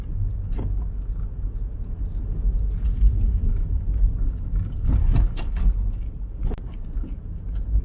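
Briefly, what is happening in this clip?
Steady low rumble of a car driving slowly over packed, rutted snow, heard from inside the cabin.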